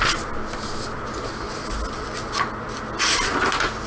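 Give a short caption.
Paper rustling as a handmade poetry zine is handled and its pages turned.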